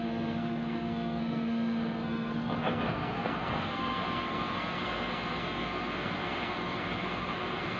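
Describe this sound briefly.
Excavator's diesel engine running under load, heard from inside the operator's cab.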